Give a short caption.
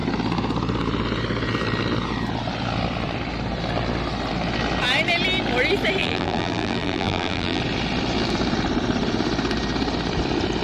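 Helicopter rotor and engine drone from a helicopter hovering low and descending.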